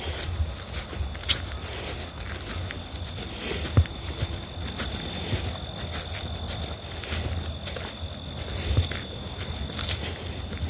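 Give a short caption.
Insects chirring steadily in two high, unbroken tones, with footsteps and scattered clicks.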